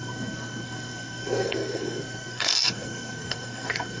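Mostly quiet room tone, broken by one short hissing rustle a little past halfway through and a faint click near the end.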